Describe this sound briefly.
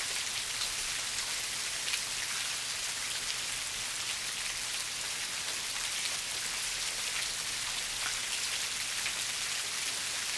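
Steady rain falling: an even hiss of rain with many small drop impacts.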